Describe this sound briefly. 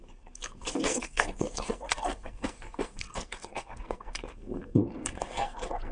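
A person eating braised lamb trotters: wet biting, chewing and sucking on the gelatinous skin, with many sharp crunchy clicks throughout.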